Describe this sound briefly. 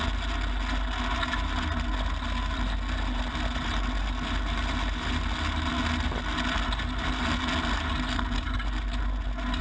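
Mitsubishi Lancer Evolution IX rally car's turbocharged four-cylinder engine running hard, with gravel and tyre noise, heard from inside the cabin.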